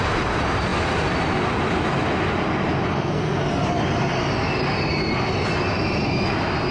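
Big Thunder Mountain Railroad mine-train roller coaster running along its track, heard from on board: a loud, steady rumble and rush of the moving cars, with a faint high squeal about halfway through.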